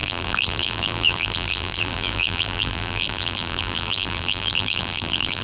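Young chicken chicks peeping: a stream of short, high cheeps, several a second, faint.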